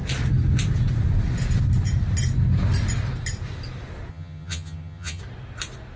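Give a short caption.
Hair-cutting scissors snipping long hair, a string of short, irregular metal clicks.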